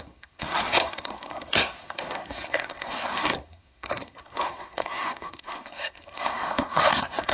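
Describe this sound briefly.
Clear plastic blister insert of a vinyl figure's packaging being handled and pulled off: crinkling, crackling plastic with sharp clicks and scrapes.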